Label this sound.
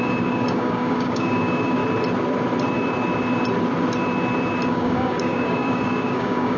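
multimeter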